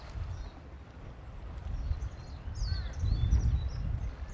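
Small birds chirping: short, quick, falling high calls, bunched together near the middle and end, over an uneven low rumble.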